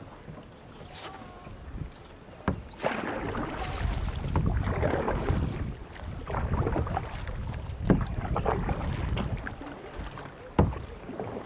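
Kayak paddle strokes: the blade dipping and pulling through the water with splashing, in uneven surges, with some wind on the microphone. A sharp knock about two and a half seconds in, after which the strokes get louder.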